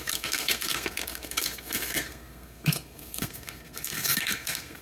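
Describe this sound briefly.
Crinkling and rustling of plastic packaging with quick clicks, in bursts, as wire leads with small plug connectors are pulled out and sorted by hand.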